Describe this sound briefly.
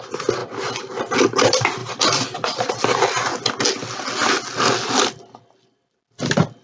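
Packaging torn open and crinkled by hand in quick, crackly stretches.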